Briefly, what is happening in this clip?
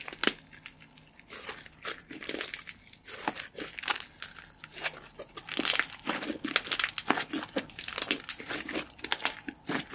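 Bubbly slime kneaded and squeezed by hand, crackling and popping as trapped air bubbles burst in quick runs of sharp clicks.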